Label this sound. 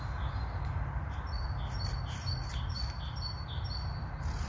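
bucksaw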